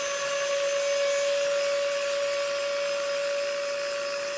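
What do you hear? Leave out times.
Small brushed DC motor driving a miniature drilling rig, running with a steady high whine that switches on and off. Between runs it gives a quieter steady hum.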